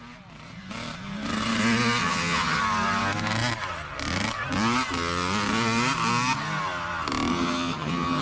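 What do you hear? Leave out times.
Small youth dirt bike engines revving as riders pass one after another, the pitch rising and falling with the throttle.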